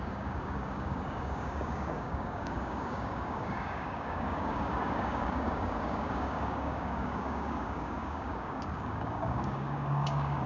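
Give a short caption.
City street traffic: a steady wash of passing cars.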